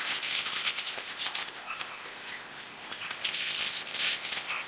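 Dry palm fronds and sticks rustling and crackling as they are handled and snapped by hand, with many sharp snaps. It comes in two busy spells, one at the start and one about three and a half seconds in.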